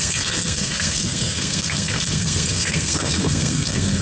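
Breaded shrimp frying in a pan of hot oil: a steady sizzle dotted with quick crackles and pops as more pieces are lowered in.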